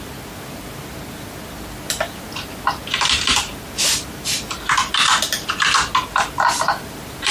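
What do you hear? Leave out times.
Computer keyboard typing and clicking.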